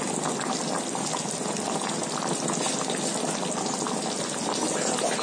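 Thick curry gravy with lentil dumplings simmering in a pan: a steady bubbling made of many small pops.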